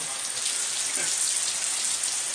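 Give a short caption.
Steady rain falling on a shelter roof and the paving, with water dripping off the roof edge in fine scattered ticks.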